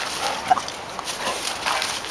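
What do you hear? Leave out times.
Two dogs at rough play on grass: scattered short scuffling noises.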